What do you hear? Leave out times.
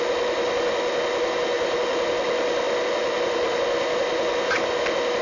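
Rescue helicopter in flight, heard through the crew intercom.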